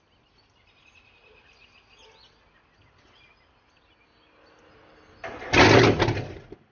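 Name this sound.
boat engine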